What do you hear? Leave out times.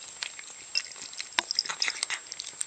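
A pet moving about right up against the camera: scattered clicks and short high clinks.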